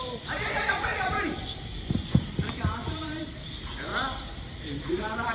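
People's shouts and calls during a cricket game, several short high cries in turn. A couple of sharp knocks come about two seconds in, the second the loudest sound.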